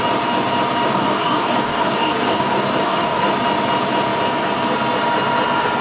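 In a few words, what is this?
metal lathe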